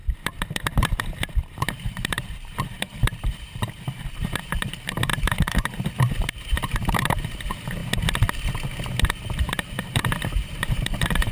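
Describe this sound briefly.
Mountain bike ridden fast over a rough dirt singletrack, heard from a camera strapped to the rider: constant irregular rattling and knocking of the bike over the trail, over a low rumble of wind on the microphone.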